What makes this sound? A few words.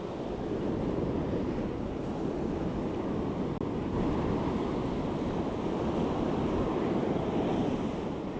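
ocean surf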